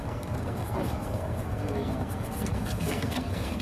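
Low outdoor background with a few faint clicks and scrapes from hands feeding the rubber tabs of a removable plastic fender flare down through holes in the flare, about a second in and again near the end.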